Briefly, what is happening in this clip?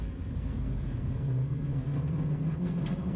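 A San Francisco cable car heard from on board as it runs along its track: a steady rumble with continual clicking and rattling.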